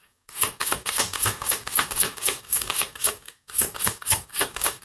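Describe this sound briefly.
A deck of oracle cards shuffled by hand in rapid, rhythmic strokes.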